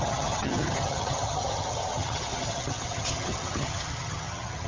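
Boxes of fireworks being handled: one sharp knock about half a second in, then a few faint clicks, over a steady low rumble.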